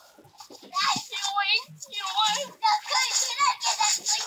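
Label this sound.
child voice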